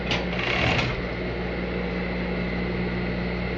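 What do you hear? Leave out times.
Hercules industrial overlock (serger) machine running steadily, a constant motor hum with a high whine, as it sews bias binding onto a fabric edge through a folder attachment. A few short louder bursts stand out from the hum.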